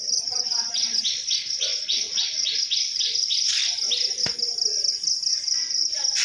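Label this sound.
insect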